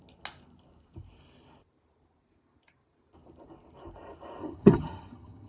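Hands handling a small biscuit over paper: faint scratching and rustling, a click and a soft knock early on, then more rustling that ends in one sharp knock a little before five seconds in.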